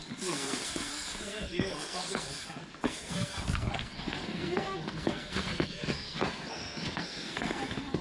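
Footsteps and sharp, irregular taps on stone steps, with people talking in the background.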